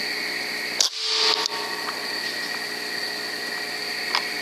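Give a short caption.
Night insects chirring steadily in a high two-band chorus.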